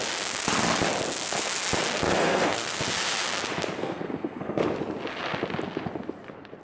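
Funke Snowblind 25-shot 20 mm firework cake firing its final shots: dense, rapid bangs and crackle for the first half, then thinning out into scattered, fading cracks, with one last sharp pop near the end.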